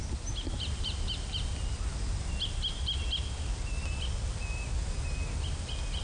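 A small bird calling in quick runs of short, high chirps, several runs with brief pauses between them, one run a little lower in pitch near the middle. A steady low rumble lies underneath.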